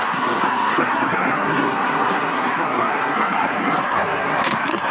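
Steady outdoor rushing noise, like wind on the microphone, with a few light clicks and rattles from BMX bikes on skatepark concrete, mostly around three and a half to four and a half seconds in.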